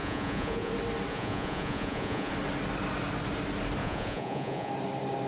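5-axis gantry CNC milling machine with two spindles milling aluminium: steady machining noise with several held tones. About three-quarters of the way through the sound changes abruptly, the hiss dropping away and a steady high whine coming in.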